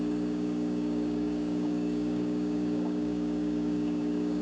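A steady low mechanical hum, unchanging in pitch and level.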